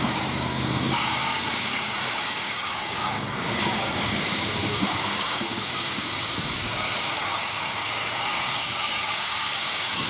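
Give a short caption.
Loaded coal cars rolling past on the rails, their steel wheels making a steady hiss on the track.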